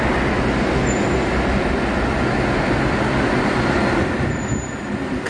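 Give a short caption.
Road traffic passing.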